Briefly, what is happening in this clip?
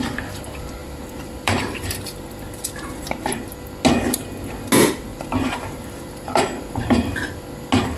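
A wooden spoon stirring pork hocks in braising liquid in a non-stick frying pan.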